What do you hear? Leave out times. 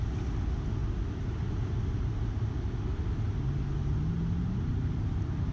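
Steady low rumble of water pouring through a dam's open spillway gates.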